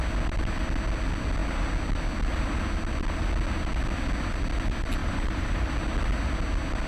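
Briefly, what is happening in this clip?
Electric motor and pusher propeller of a Bixler RC foam plane running steadily in flight.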